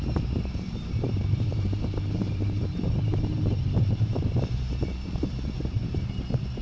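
Inside a car moving slowly in a rainstorm: a steady low hum of the engine and cabin, with many irregular taps of raindrops striking the car.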